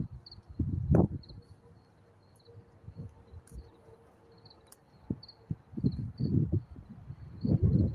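Crickets chirping at night: short, high chirps come irregularly about once or twice a second. Louder low, muffled bursts of noise come and go three times, near the start, about two-thirds through and near the end.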